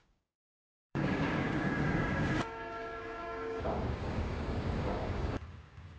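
After about a second of silence, a loud rumbling vehicle noise starts suddenly. A steady horn-like tone sounds over it for about a second partway through, and the noise drops away near the end.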